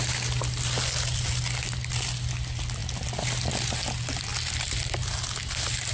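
Crackling and rustling of dry forest-floor litter (leaves, twigs, moss) being disturbed, with many small irregular snaps, over a low steady hum.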